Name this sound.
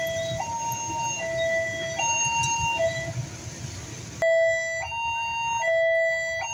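warning alarm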